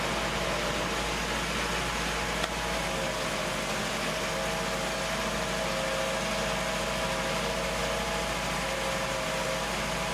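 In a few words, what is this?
truck engine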